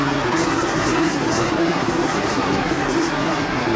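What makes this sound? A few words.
hum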